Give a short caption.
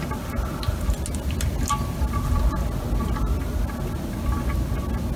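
Used engine oil pouring in a steady stream from the oil pan's drain hole into a milk pail, heard as a faint soft splashing.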